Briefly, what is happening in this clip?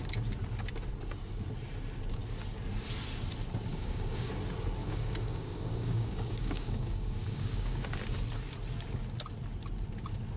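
Car engine and road noise heard from inside the cabin while driving, a steady low rumble, with a few faint clicks.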